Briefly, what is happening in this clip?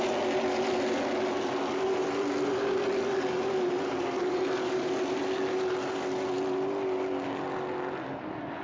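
A field of stock car engines droning together as the pack circles the track.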